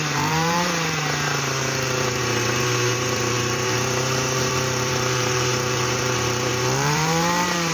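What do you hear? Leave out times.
Tanaka 20cc two-stroke brush cutter engine running after being primed. It is revved up and down several times.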